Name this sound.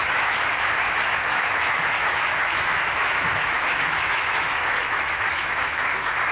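applause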